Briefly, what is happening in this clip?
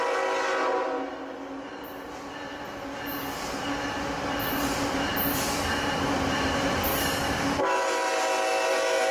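Freight locomotive's multi-chime air horn sounding four blasts, long, long, short, long, the grade-crossing signal, as the train comes up and passes. Between and after the blasts the locomotive and a string of boxcars and tank cars roll by with a steady rumble and wheel clatter on the rails.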